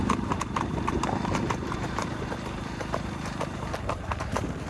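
A horse's hooves clip-clopping in a quick, even run of beats as the mare is ridden at a brisk gait, over a low steady drone.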